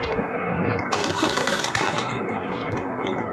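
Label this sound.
plastic wrapping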